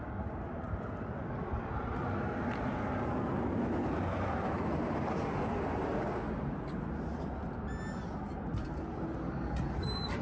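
Traffic noise from a passing vehicle, swelling to its loudest about halfway through and fading away, with a few sharp clicks and clinks near the end.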